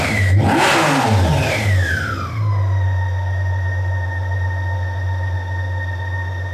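BMW K1600 GTL's warmed-up inline-six engine revved twice with quick throttle blips, the second one longer, then dropping back to a steady idle about two and a half seconds in. It revs freely and runs smoothly with no misfire, the faulty ignition coil on cylinder two and the spark plugs having been replaced.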